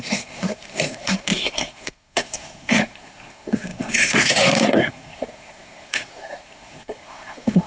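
Knife cutting an apple into wedges: scattered sharp knocks and short cutting strokes, with a denser run of cutting noise about three and a half to four and a half seconds in.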